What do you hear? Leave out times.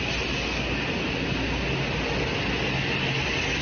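Amtrak train approaching from a distance: a steady low rumble of the locomotive and wheels on the rails, with a faint thin high tone above it.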